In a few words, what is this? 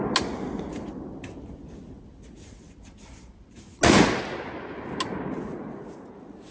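rifle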